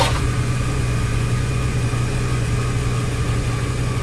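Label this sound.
hum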